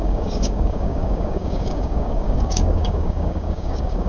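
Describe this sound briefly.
Grooming scissors snipping through a poodle's curly fur.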